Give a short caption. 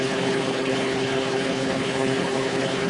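Quicksilver ultralight aircraft's engine and propeller running steadily in level flight, a constant drone that holds the same pitch throughout.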